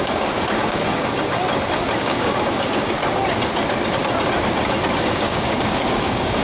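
Water rushing through the open paddles of a deep canal lock, a steady loud hiss, with scattered light clicks over it.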